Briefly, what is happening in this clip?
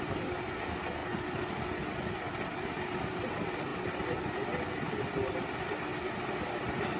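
Lasko 20-inch box fan (model B20200) running: a steady rush of air with a steady hum from the motor and blades.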